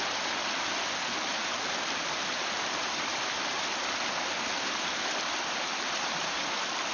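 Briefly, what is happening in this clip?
Creek water rushing past, a steady, even rush with no change.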